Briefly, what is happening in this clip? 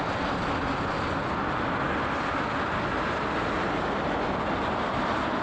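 Airbus A380's four jet engines running on final approach as the airliner passes low over the runway threshold to land.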